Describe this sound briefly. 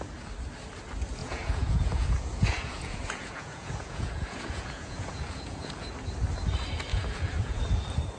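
Footsteps of someone walking on a pavement.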